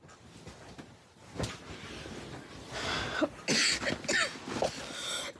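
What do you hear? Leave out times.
A boy coughing several times in a row.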